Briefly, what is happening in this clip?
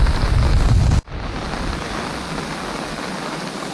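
Steady rain falling, an even hiss with a few louder single drops.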